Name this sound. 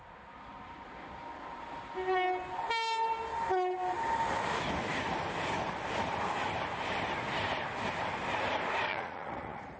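train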